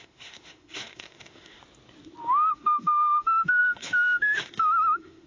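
A man whistling a tune, beginning about two seconds in, in short held notes that step upward in pitch, with a warbling note near the end. Before it, a few sharp scrapes of a ferro rod being struck against its steel striker.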